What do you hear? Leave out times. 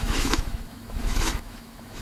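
A person chewing crisp, crunchy food close to the microphone.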